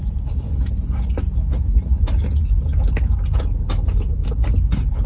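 Chewing of a mouthful of shrimp tempura sushi roll topped with crunchy tempura flakes: soft wet chewing with many small crunchy clicks, over a low steady hum.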